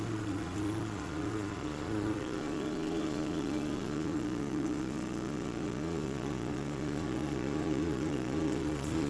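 Lawn mower engine running steadily while mowing. Its deep low hum changes slightly about two and a half seconds in.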